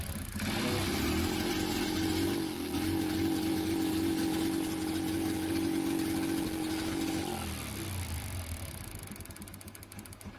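Honda Twister's single-cylinder engine being turned over on its electric starter for a spark check at the plug. It makes a loud, steady mechanical sound for about eight seconds, then dies away unevenly over the last three seconds.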